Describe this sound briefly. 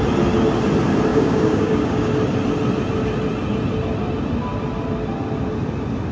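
South Western Railway Class 450 Siemens Desiro electric train running into the platform and slowing as its carriages pass.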